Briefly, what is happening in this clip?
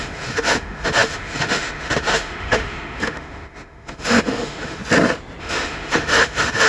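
Plastic snow shovel scraping and pushing through packed snow in a run of short strokes.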